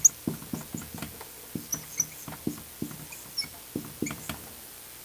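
Dry-erase marker writing on a whiteboard: a quick run of short strokes, two or three a second, that stops about four seconds in.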